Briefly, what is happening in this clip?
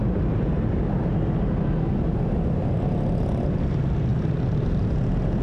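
Steady low rumble of a car driving in city traffic: engine and tyre noise mixed with the surrounding traffic.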